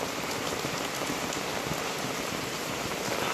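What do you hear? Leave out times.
Heavy rain falling steadily, an even hiss of a tropical downpour on the ground and surfaces.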